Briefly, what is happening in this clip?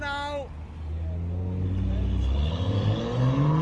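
BMW performance cars pulling away: a low engine rumble.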